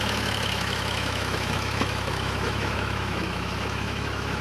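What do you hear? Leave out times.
Sonalika tractor's diesel engine running steadily under load as the cage-wheeled tractor churns through a flooded, muddy paddy field.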